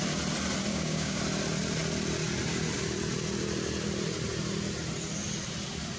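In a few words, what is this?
vehicle engine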